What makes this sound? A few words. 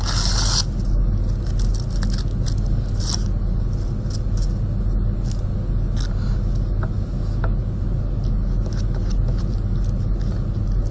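paper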